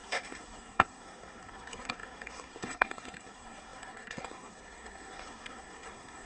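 Irregular light clicks and knocks of a hand handling an antique Willcox & Gibbs chain stitch sewing machine, with one sharp click about half a second in and a few more spread over the next few seconds.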